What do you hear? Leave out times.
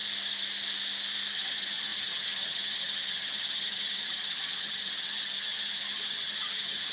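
Steady, high-pitched buzzing chorus of insects in a tropical garden, unbroken throughout, over a low steady hum.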